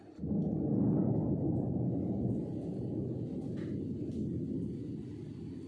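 Thunder: a loud, low rumble that breaks in suddenly about half a second in, is loudest about a second in, then rolls on, slowly fading.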